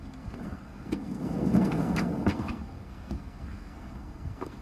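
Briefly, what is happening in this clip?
Knocks and scrapes of a rubber lay-flat hose and its plastic elbow fitting being handled and dragged, with wind on the microphone.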